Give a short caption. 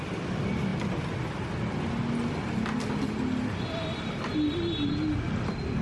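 Motorbike and scooter engines running steadily among street traffic, a continuous low hum with no clear break.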